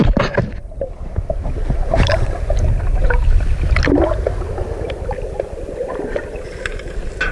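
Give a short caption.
Muffled river water heard with the microphone at and below the surface.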